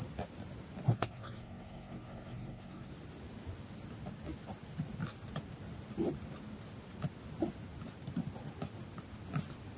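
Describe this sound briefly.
Cricket chirping in a steady, evenly pulsing high trill, with a few faint scattered taps underneath.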